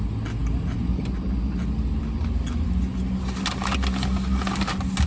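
Steady low hum of a parked car running, heard from inside the cabin. There are light clicks and rustles, mostly around four to five seconds in, from chewing and handling a takeout bowl.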